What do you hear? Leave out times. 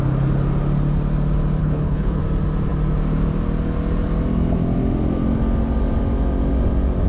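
Sport motorcycle engine running at expressway speed over steady wind and road noise.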